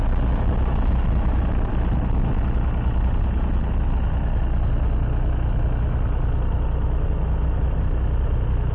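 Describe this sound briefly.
Massey Ferguson 135's 2.5-litre three-cylinder Perkins diesel engine running steadily under load while pulling a two-furrow reversible plough through the soil. Loud and close, with an even, unchanging engine note.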